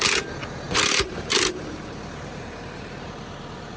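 Makita 18V cordless impact driver hammering bolts tight in three short bursts within the first two seconds, the last two close together.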